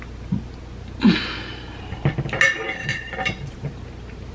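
King crab knuckle shell being worked apart by hand to pick the meat out, with small cracking and handling ticks, a brief murmur about a second in, and a sharp clink with a short ring, as of a utensil striking the dish, about two and a half seconds in.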